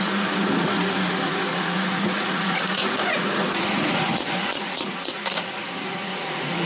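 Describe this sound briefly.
Cordless drill driving screws into pine pallet boards: short whirring runs whose pitch rises and falls.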